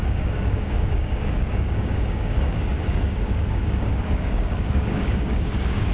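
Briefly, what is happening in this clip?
Steady roar inside the cabin of a skydiving jump plane in flight: engine noise mixed with the rush of air through the open jump door, with wind buffeting the microphone.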